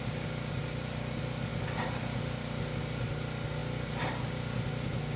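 An engine running at a steady idle, a constant low hum that does not change.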